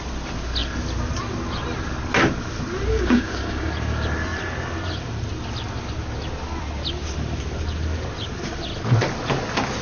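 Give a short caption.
Flatbread cooking on a dry iron griddle over a wood fire: a steady low sizzle and crackle, with scattered small clicks and knocks as the bread is handled.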